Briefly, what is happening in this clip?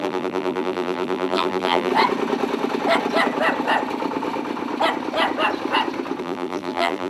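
Single-cylinder diesel engine of a three-wheeled farm truck chugging along with a rapid, even beat and occasional louder knocks.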